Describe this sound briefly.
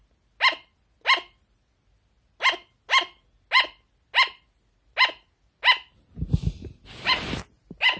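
A sugar glider barking.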